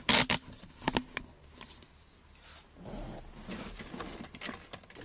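Hands handling a cable and the plastic parts of a truck's lower dashboard: a few sharp clicks, the loudest a quick pair about half a second in, and a stretch of rustling in the middle.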